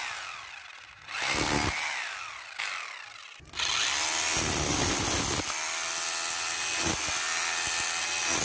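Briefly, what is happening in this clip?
Bosch GBH 220 rotary hammer driving a pointed chisel bit into a concrete block.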